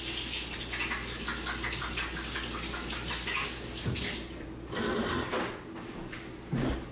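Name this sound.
faucet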